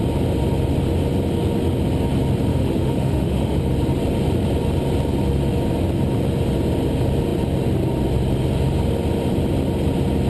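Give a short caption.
Cessna 175's piston engine and propeller running steadily in flight, heard from inside the cockpit.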